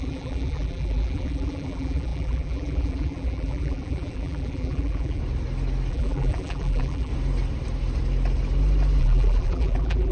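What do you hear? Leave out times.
Four-wheel drive's engine and drivetrain rumbling steadily under load, heard from inside the cabin as it drives through a shallow river crossing and up a dirt track.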